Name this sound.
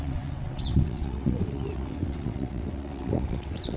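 street ambience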